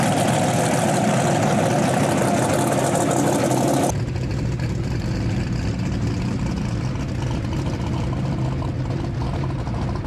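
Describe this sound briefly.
Twin-turbo big-block Ford V8 of a Fox-body Mustang drag car revving hard and spinning its rear tyres in a burnout, with pitch glides both rising and falling. The sound changes abruptly several times as the footage cuts between shots.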